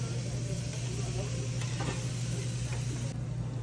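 Marinated meat sizzling on a tabletop Korean barbecue grill over a steady low hum, with a few light clicks of metal tongs. The sizzle drops away sharply a little over three seconds in.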